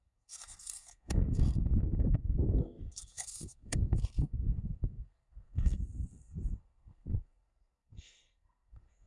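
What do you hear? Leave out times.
Wind buffeting the microphone in irregular gusts.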